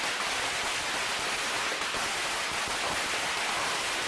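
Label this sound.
firecrackers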